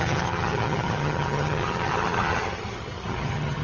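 Off-road rally 4x4's engine under power, its pitch climbing slowly for about two and a half seconds, then falling away near three seconds and running steadier.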